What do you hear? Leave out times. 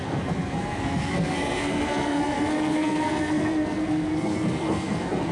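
Class 455 electric multiple unit pulling away, its traction motor whine rising in pitch over the wheels clattering on the rail joints.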